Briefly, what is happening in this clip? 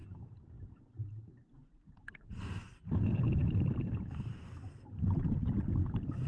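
Scuba diver breathing underwater through a regulator.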